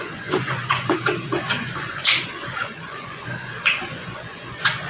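Close-up eating sounds: a string of sharp wet mouth clicks and smacks while chewing, about six in all, the loudest a little over two seconds in.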